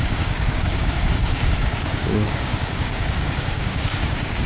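A small engine running steadily at idle, a low even rumble. A brief voice sound comes about two and a half seconds in.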